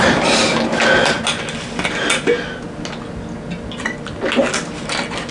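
Brown paper bag crinkling, with a scattering of short sharp clicks, as a bottle wrapped in it is handled and raised to drink from.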